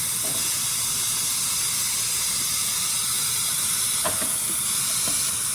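Steady high-pitched hiss of background noise, with a couple of faint clicks about four and five seconds in as the plastic diaphragm torque tool is handled on the pump.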